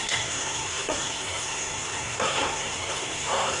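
Chickpeas, tomatoes and freshly added ground spices sizzling in hot oil in a metal pot, with a steady frying hiss. A metal slotted spoon clinks and scrapes against the pot as the mix is stirred; the sharpest clink comes about a quarter second in.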